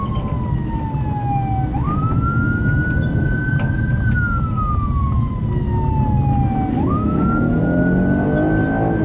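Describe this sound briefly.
Police car siren on wail, sounding an emergency response: the tone climbs quickly, rises a little further.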